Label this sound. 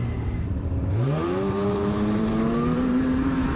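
snowmobile engine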